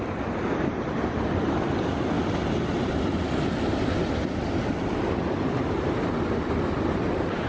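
Fast-flowing creek water rushing over rocks: a loud, steady rush.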